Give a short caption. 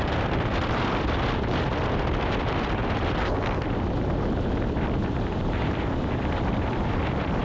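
Wind rushing over the microphone while riding a Royal Enfield Himalayan, its single-cylinder engine running underneath.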